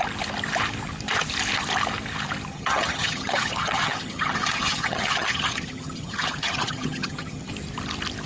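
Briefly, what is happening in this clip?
A wooden pole slapping and churning shallow muddy water in irregular splashing strokes.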